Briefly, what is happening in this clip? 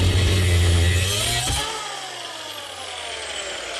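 Milwaukee M18 Fuel brushless cordless angle grinder with a cut-off wheel, cutting through a steel brake push rod.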